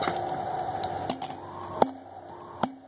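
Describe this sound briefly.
Close handling noises: about five sharp clicks and light knocks.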